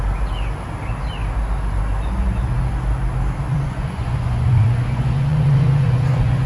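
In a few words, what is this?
motor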